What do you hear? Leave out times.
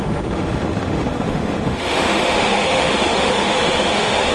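Jet engine noise heard inside a fighter cockpit.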